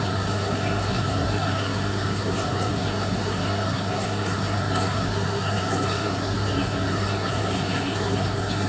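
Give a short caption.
Aquarium pump running: a steady low hum with faint water trickling and tiny bubbling ticks.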